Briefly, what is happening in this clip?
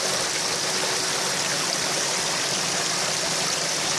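Koi pond water running and splashing steadily at the surface, a constant rushing hiss with no breaks.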